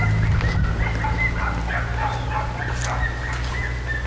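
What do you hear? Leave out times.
Hairy woodpecker chiselling into a tree trunk to excavate its nest hole, giving scattered sharp taps.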